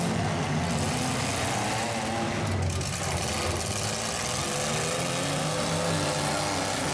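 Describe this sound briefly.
Several demolition derby compact cars' engines running loudly and revving up and down, the pitch rising and falling as the cars move around the dirt arena.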